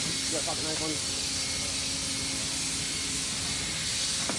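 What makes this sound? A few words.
blowtorch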